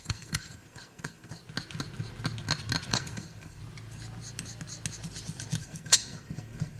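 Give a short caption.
A thin stick stirring and scraping inside a small stone bowl: a faint, irregular run of quick scratches and clicks against the stone, with brief lulls now and then.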